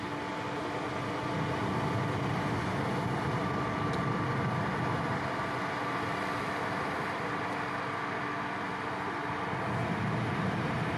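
Hot air balloon inflator fans running steadily with a steady engine drone. A deeper rumbling swells twice, about one and a half seconds in and again near the end.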